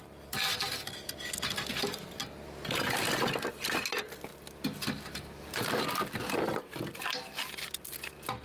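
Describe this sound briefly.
Split kindling sticks being handled and dropped into a Solo Stove Ranger fire pit: irregular wooden knocks and clatter, with the sticks clinking against the metal walls.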